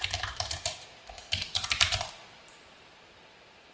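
Typing on a computer keyboard: two quick runs of keystrokes, the second ending a little over two seconds in.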